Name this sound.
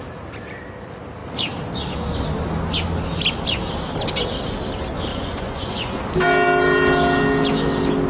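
church bell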